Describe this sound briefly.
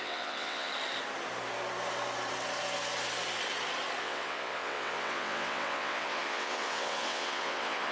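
Car engines idling in a queue at a closed level crossing, a steady hum.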